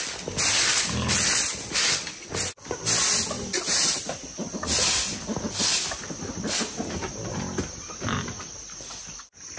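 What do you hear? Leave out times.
A stiff twig broom sweeping bare dirt ground.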